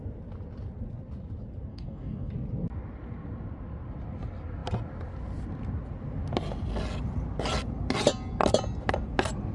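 Kitchen knife knocking and scraping on a plastic cutting board: scattered clicks, then a quick run of sharp knocks in the second half, over a steady low rumble.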